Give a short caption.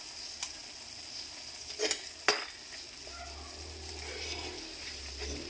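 Chicken pieces sizzling in sauce in a wok as a wooden spatula stirs them, with steady frying hiss.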